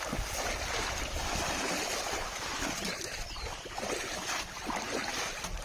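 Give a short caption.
Water splashing and sloshing as a person wades quickly through thigh-deep pond water, with many short, irregular splashes.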